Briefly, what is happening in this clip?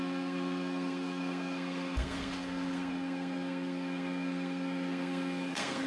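Steffen Systems large square bale conversion machinery running with a steady electric hum as it feeds compressed alfalfa bales toward the slicer.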